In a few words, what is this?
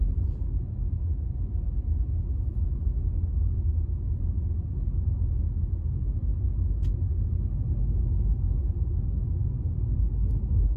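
car interior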